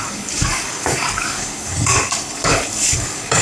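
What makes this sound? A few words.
stirring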